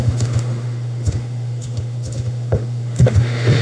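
A few separate computer-keyboard key clicks, spread out over a couple of seconds as a word is typed, over a faint steady low hum.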